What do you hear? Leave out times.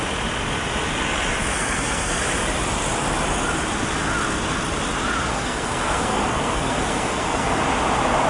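Steady road traffic on a busy multi-lane avenue: a continuous mix of car and van engines and tyre noise.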